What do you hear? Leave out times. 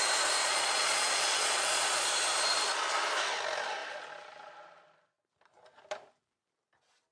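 Sliding miter saw cutting a stack of wooden cross-member boards to length.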